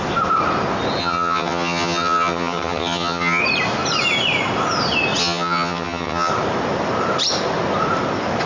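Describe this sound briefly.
Birds calling.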